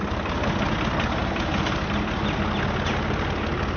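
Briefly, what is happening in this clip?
An engine idling steadily, a constant low hum.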